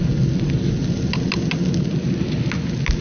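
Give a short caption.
Food cooking over a Yoler twig-burning wood stove.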